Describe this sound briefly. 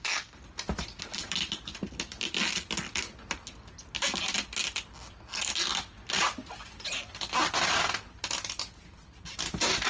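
Clear plastic packing wrap being pulled off its roll and pressed onto a cardboard box: a run of short rasping rips.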